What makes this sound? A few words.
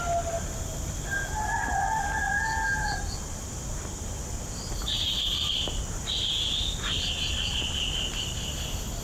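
rooster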